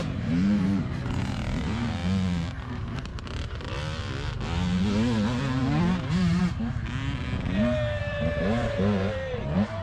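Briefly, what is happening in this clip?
Several youth dirt bike engines revving and passing one after another, their pitch rising and falling again and again, with voices mixed in.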